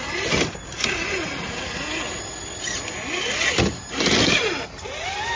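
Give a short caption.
Traxxas TRX-4 Bronco RC crawler's electric motor and gear drivetrain whining, rising and falling in pitch as the throttle is worked. Several sharp knocks come from the tyres and chassis striking the rocks.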